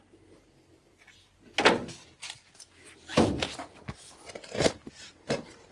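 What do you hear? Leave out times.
Garden spade digging into mulch-covered soil in a raised bed: irregular crunches, scrapes and soft thuds as the blade cuts in and lifts, with short pauses between strokes.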